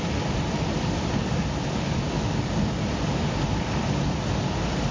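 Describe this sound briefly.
Steady engine and tyre noise heard from inside a vehicle's cab cruising at highway speed, an even low rumble that holds throughout.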